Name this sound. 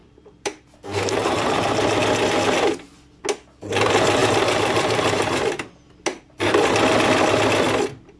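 sewing machine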